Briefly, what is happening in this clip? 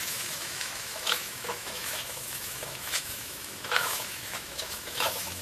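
Brinjals and onions frying in oil in a black pot, sizzling steadily, with a spatula stirring and scraping against the pot now and then.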